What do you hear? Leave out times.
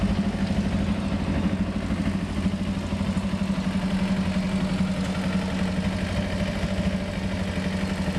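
2009 Kawasaki Ninja 250R (EX250) parallel-twin engine idling steadily.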